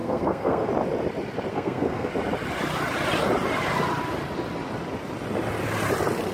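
Wind rushing and buffeting over the microphone of a phone held by a moving cyclist, a loud, steady, gusting roar.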